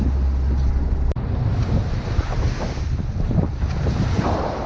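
Wind buffeting the microphone and waves rushing along the hull of a sailboat under sail in a choppy sea. A steady low hum in the first second or so cuts off abruptly, leaving only the wind and water noise.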